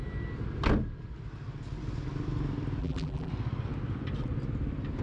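A 2009 Toyota Yaris's four-cylinder VVT-i petrol engine idling steadily, with one sharp clunk about a second in and a few faint clicks later.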